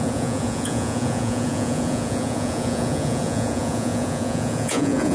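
Steady hum from a Trane Symbio 700 rooftop air-conditioning unit. About five seconds in, a sharp click comes as a compressor contactor pulls in on the cool-one test command, and the unit gets louder as a compressor starts. The contactor that pulls in is circuit 2's rather than circuit 1's: the staging fault under investigation.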